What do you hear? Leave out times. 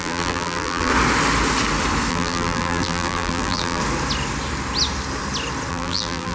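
Red-crested finch (tico-tico-rei) singing.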